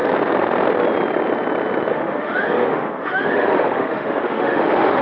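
Electric motor and propeller of an E-flite Air Tractor 1.5 RC plane running as it taxis, heard from a camera on the plane: a steady rush of prop wash and rolling noise with a high motor whine. From about halfway in, the whine's pitch dips and rises again a few times.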